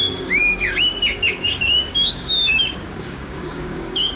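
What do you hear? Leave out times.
Small birds chirping and trilling in quick runs of high, falling chirps and buzzy trills that stop and start throughout.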